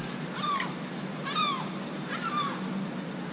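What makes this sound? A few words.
bird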